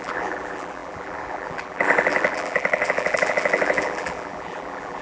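Airsoft electric gun firing a full-auto burst of about two seconds, starting about one and a half seconds in: a rapid, even rattle of shots with a motor and gearbox whine under it.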